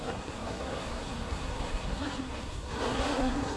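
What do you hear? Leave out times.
Armattan CNC 258 quadcopter's brushless motors and propellers buzzing in flight, the pitch bending up and down as the throttle changes.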